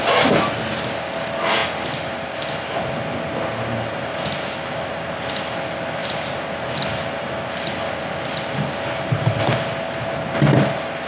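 Computer mouse buttons clicking at irregular intervals, about a dozen faint clicks, as shapes are picked and placed in CAD software. Under them runs a faint steady hum.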